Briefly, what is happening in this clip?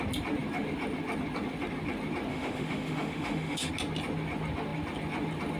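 Steady droning hum in the background, with soft sounds of eating rice and curry by hand: chewing and a few short clicks and smacks.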